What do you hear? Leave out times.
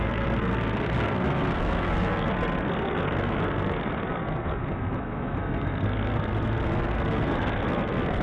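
An engine running steadily, its low drone under a constant loud rushing noise, as heard while riding on a motor vehicle or boat.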